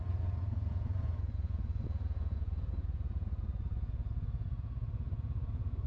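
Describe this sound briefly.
Motorcycle engine running as the bike is ridden, a steady low throb.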